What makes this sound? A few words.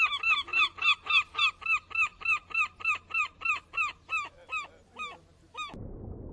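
animals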